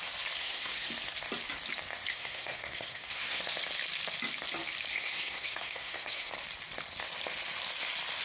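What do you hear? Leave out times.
Fish pieces shallow-frying in oil in an aluminium wok: a steady sizzle with fine crackling pops, the pieces being moved and turned with a metal spoon.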